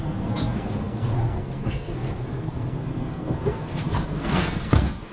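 Steady low rumble of an IMOCA 60 racing yacht's hull moving through the water, heard from inside the cabin, with scattered knocks and one heavy thump about four and a half seconds in.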